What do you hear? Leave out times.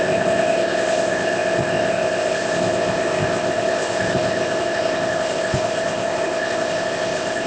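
Compressed-air spray gun hissing steadily as it sprays finish, over a constant mechanical hum.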